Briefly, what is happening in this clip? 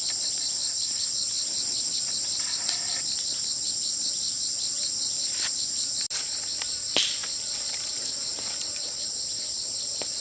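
Steady, shrill insect chorus with a fine rapid pulse. A few light taps sound over it.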